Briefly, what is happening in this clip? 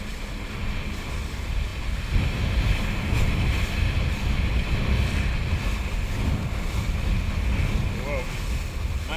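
Wind buffeting the microphone in a heavy, uneven low rumble that dips and swells, over a steady hiss of water.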